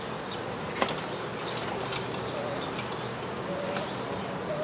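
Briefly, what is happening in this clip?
Honey bees from an exposed hive buzzing in numbers as their cluster is scooped: a steady hum with single bees droning past, their pitch wavering up and down.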